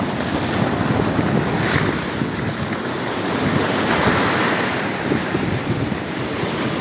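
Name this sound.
ocean waves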